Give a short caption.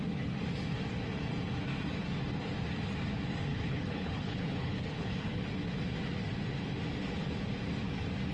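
Freight train cars rolling past a grade crossing: a steady rumble and clatter of steel wheels on the rails.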